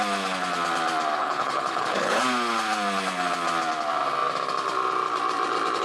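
Kawasaki 80 cc two-stroke dirt bike engine being revved while stationary. The throttle is blipped twice, about half a second and two seconds in, and the revs sink slowly back after each. It then runs steadier at higher revs.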